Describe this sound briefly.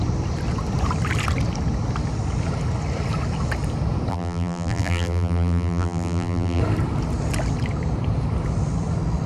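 Small lake waves lapping against shoreline boulders: a steady low wash of water, with a few brief splashes and slaps scattered through.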